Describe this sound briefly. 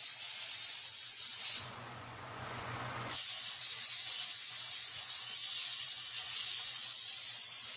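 Compressed-air blow gun hissing in long blasts with a few short breaks, blowing dust out of a car's panel seams ahead of painting.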